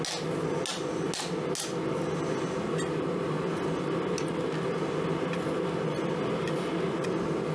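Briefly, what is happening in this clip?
Hand hammer striking a red-hot pattern-welded steel knife blank on an anvil.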